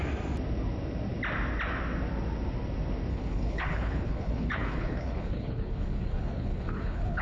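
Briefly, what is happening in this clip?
Hummingbird chirping.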